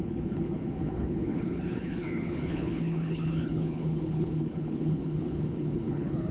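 Cabin noise of a Boeing 737 taxiing on idling jet engines: a loud, steady low rumble. A high voice, like a young child's, rises and falls over it twice, about one and a half to three and a half seconds in and again near the end.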